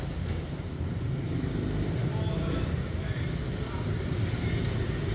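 Street traffic with motorbikes and a car passing close by: a steady low engine rumble and road noise.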